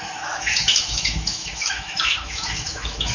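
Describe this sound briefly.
Small whole fish in a shallow pool of liquid heating in an aluminium wok.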